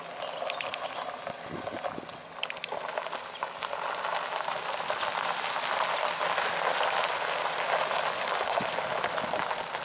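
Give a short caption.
2009 GMC Sierra 1500 pickup's tyres crunching and popping over loose gravel.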